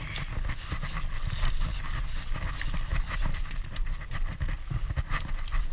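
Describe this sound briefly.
Spinning reel cranked steadily by hand while reeling in a hooked fish, under continuous rustling and rubbing of jacket fabric against the chest-mounted camera and a low wind rumble, with a couple of short vocal sounds from the angler.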